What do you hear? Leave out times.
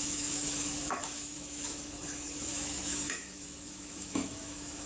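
Wooden spatula stirring and scraping onion-and-spice masala in a metal kadai, with a steady frying sizzle as the spices roast in oil.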